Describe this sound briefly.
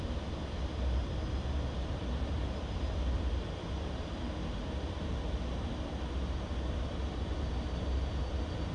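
Steady, loud cockpit noise of an Airbus airliner on approach, from airflow and engines, heavy in the low end.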